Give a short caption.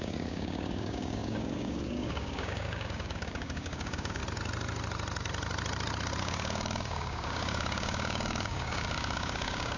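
Harley-Davidson Shovelhead V-twin motorcycle engine under way.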